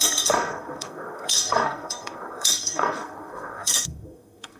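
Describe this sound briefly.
A hand-worked 3D-printed plastic marble selector gate: irregular clicks and knocks of its lever and gates, with steel marbles clinking against the plastic.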